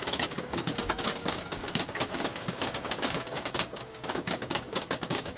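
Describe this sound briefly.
Rain falling: a dense, irregular patter of drops.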